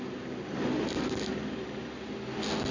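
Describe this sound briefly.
Stick welding arc on thin square steel tube, struck in short stitches.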